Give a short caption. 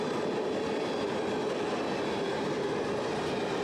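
Freight cars rolling past at a grade crossing.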